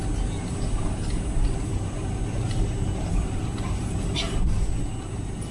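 Steady low rumble of an Airbus A330's cabin as the airliner moves slowly on the ground, with its engines running, heard from a window seat. A short louder noise comes about four seconds in.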